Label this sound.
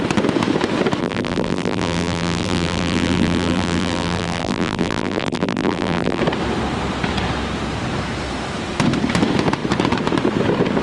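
fireworks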